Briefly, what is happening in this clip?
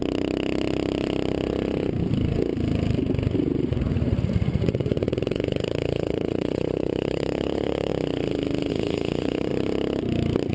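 Small dirt bike engine under race throttle, heard close from the rider's helmet, its pitch rising and falling again and again as the rider opens and closes the throttle, with wind rumble on the microphone.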